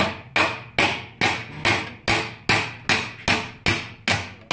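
Claw hammer striking a tuck in sheet metal over a vise, caving the tuck in to shrink the metal. Steady, evenly spaced blows, about two and a half a second, each with a brief metallic ring.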